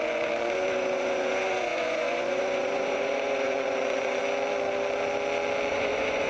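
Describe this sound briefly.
Electric motors and propellers of a Blackout Mini H quadcopter whining, picked up by its onboard camera, the pitch wandering up and down with the throttle.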